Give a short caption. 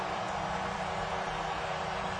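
Hockey arena crowd cheering steadily as the home team's playoff win ends.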